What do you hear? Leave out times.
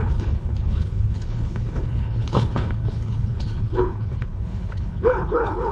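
A dog barking in short runs of two or three barks, on and off throughout.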